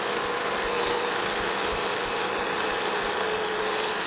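Milling machine cutting metal with a roughing end mill: a steady cutting noise with a faint steady tone underneath.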